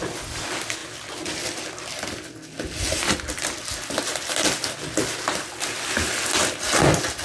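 Plastic wrapping and bubble wrap crinkling and rustling as scissors cut and tear into a taped parcel, with irregular crackles and one louder sharp crack late on.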